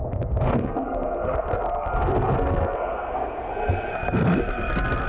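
Muffled underwater gurgling and bubbling heard through a camera held under the sea surface, with a splash as it goes under at the start and the water noise opening up again as it breaks the surface at the end. A faint steady whine runs through the middle.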